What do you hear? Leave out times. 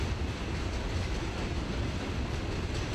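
Mixed freight train of tank cars, autoracks, gondolas and covered hoppers rolling steadily past, steel wheels running on the rails with an even, low rumble.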